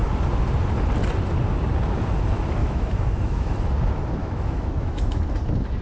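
Wind buffeting the camera microphone as a steady low rumble while moving quickly along a dirt trail, with a few light rattles about a second in and again near the end.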